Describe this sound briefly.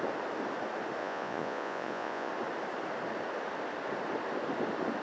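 Steady rush of surf breaking on a sandy beach, with some wind on the microphone.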